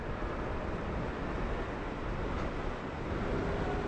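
Wind rushing over the rider's microphone, with tyre and road noise, as a Zero FX E electric motorcycle picks up speed; the electric drive itself makes almost no sound, so the steady rush of air and road fills everything.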